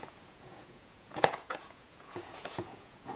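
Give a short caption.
Clear plastic blister pack on a diecast car's card being handled and tilted in the hands, giving a scattering of light clicks, taps and crackles from the plastic and cardboard.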